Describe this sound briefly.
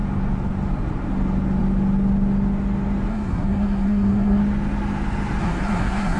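BMW M3 E92's naturally aspirated V8 with a modified exhaust, heard from inside the cabin, running at a steady cruise with a drone that rises slowly in pitch.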